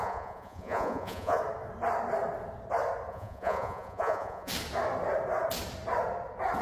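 Shepherd-type protection dog on a leash barking at a decoy in a fast, unbroken run of sharp barks, about two a second.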